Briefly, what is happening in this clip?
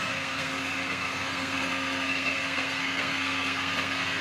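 Hino FG8J cargo truck's diesel engine running as the truck drives slowly past, a steady drone with a held hum.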